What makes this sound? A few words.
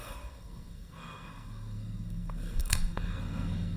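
breathing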